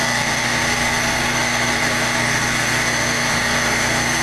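Steady electrical hum and buzz over a hiss, a set of fixed tones that hold without change.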